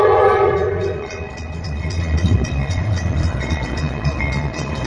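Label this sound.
train horn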